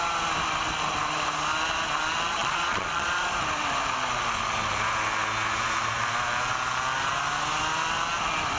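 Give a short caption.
Vortex ROK 125 cc two-stroke kart engine at racing speed, its pitch falling as it slows for corners and rising again as it accelerates out, several times over.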